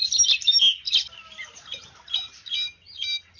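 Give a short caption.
A male house finch sings bouts of quick warbling phrases separated by short pauses.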